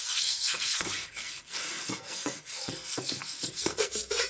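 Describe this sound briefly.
Wire brush scrubbing a rusty cast iron lid under water in a basin, bristles scratching with splashing and sloshing, broken by a few knocks.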